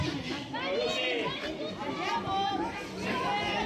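Several women's voices shouting and calling across a football pitch during play, with one sharp thud near the start.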